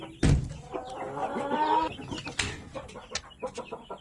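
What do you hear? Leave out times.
Shamo roosters crowing.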